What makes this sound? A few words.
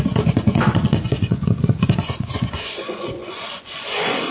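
wooden box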